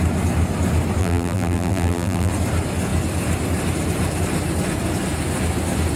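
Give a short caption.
Automatic thread book sewing machine running: a loud, steady mechanical running noise with a strong low hum underneath.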